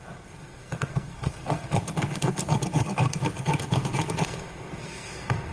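Small flathead screwdriver scraping along the edge of a phone's frame in quick repeated strokes, clearing out leftover shards of the old screen glass and adhesive. The strokes start about a second in and stop after about four and a half seconds, followed by a single click.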